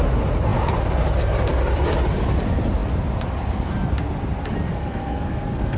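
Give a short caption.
Onboard sound of a fast electric RC car running over a rough painted court: a loud, steady rumble with scattered clicks.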